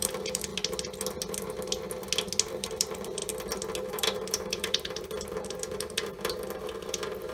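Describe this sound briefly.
Thin stream of water from a reverse-osmosis drinking-water faucet splashing steadily into a stainless-steel sink: the RO storage tank being flushed, its flow already reduced as the tank runs empty.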